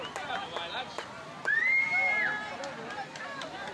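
Several people talking indistinctly at once, with scattered clicks and knocks. A loud high-pitched call, held for about a second, comes about halfway through.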